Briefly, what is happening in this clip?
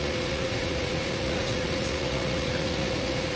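Room air conditioner running with its compressor under pressure: a steady hum with several held tones under the fan's airy rush.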